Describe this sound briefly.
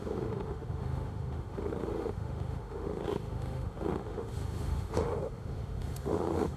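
Domestic cat purring close to the microphone, a steady low rumble that swells with each breath.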